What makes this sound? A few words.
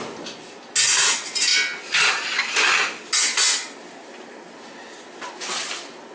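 pot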